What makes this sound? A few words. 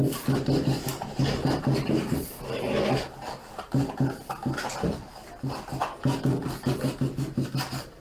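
palette knife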